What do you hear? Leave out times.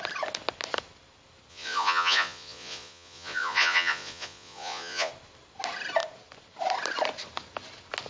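Male turkey (tom) calling over and over at its own reflection.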